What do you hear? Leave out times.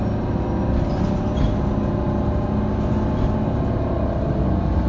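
Interior of a 2008 Orion VII Next Generation hybrid bus on the move, with the Cummins ISB diesel and BAE Systems HybriDrive electric drive running.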